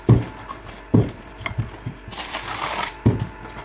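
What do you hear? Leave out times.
Wooden rolling pin rolling out dough on parchment paper.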